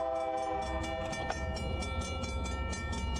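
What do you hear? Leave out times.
Diesel freight locomotive's air horn sounding several blasts: a short one.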